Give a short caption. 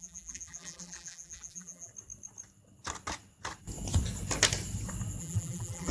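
Stray cats eating fish scraps off concrete.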